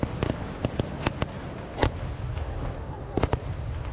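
Kerala temple-festival fireworks (vedikkettu) going off: a quick, irregular run of sharp cracks over a continuous low rumble, thinning out midway with one loud crack, then bunching again near the end.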